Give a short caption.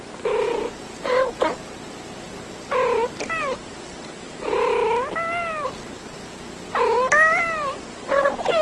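Domestic cats trading short meows and chirping calls back and forth. There are many brief calls that bend up and down in pitch, often in quick pairs, with short gaps between.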